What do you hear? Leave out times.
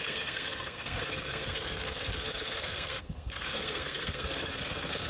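A few clicks and knocks as the log and tool rest are set up on a wood lathe.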